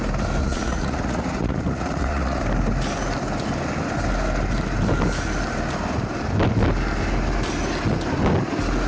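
Helicopter lifting off close by: the engine and rotor run loud and steady as it rises off the road.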